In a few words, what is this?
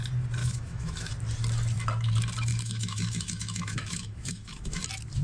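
metal parts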